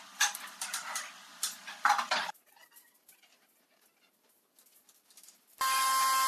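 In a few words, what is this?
pencil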